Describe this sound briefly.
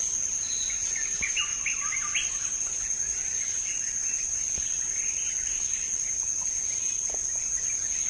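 Insects singing: one steady, high-pitched whine that does not let up, with short chirps scattered through it.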